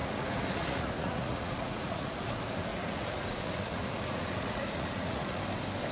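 City street traffic noise, with a car driving past close by.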